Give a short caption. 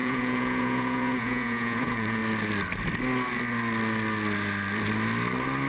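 Pit bike's small single-cylinder engine at racing speed, its revs repeatedly climbing and dropping through gear changes and corners, heard from on board the bike.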